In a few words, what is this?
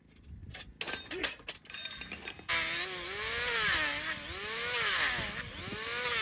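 hoof trimmer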